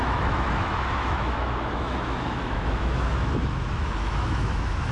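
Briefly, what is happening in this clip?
City street traffic on a wide road: cars passing, a steady rumble of engines and tyres that grows a little louder later on as vehicles go by.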